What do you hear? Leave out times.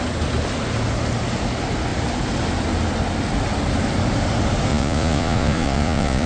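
Ride noise of a moving vehicle: a steady low rumble and hum that grows slightly louder.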